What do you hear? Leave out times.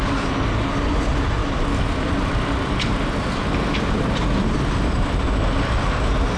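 Steady rumbling noise of a bicycle ride on a paved promenade: wind buffeting the camera's microphone and tyres rolling on the pavement, with a few light clicks and rattles from the bike.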